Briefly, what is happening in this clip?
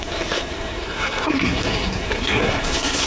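Close-miked eating of saucy instant noodles: wet chewing and mouth sounds, with spoon and fork clinking and scraping on the plate. A few louder sharp sounds stand out now and then.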